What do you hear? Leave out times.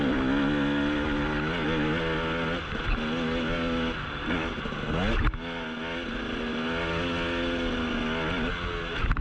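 2016 Husqvarna TE250 single-cylinder two-stroke dirt bike engine running under throttle on a dirt trail.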